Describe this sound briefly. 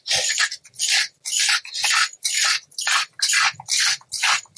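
Seasoning being dispensed from a spice container onto steak.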